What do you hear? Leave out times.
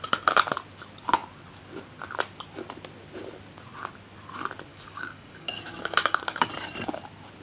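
Close-miked biting and chewing of pieces of baked terracotta clay: a string of sharp crunches, with denser bursts of crunching a few times.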